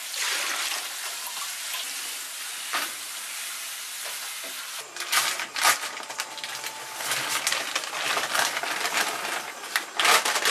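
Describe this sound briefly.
Kitchen sink faucet spraying water into a metal bowl, a steady hissing splash.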